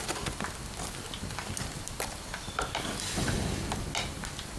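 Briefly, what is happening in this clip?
Wood campfire crackling, with irregular sharp pops and snaps from the burning logs.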